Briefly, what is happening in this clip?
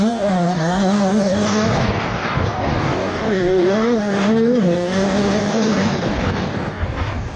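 Enduro motorcycle engine running hard as the bike is ridden around the track, its pitch rising and falling as the throttle is worked.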